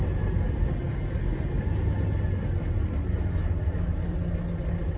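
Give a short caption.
Euro 3 Volvo D9B diesel engine of a Volvo B9TL double-decker bus running, heard from inside the lower deck as a steady low drone.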